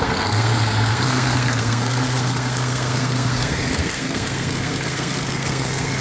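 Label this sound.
blender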